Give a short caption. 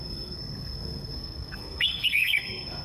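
Red-whiskered bulbuls singing.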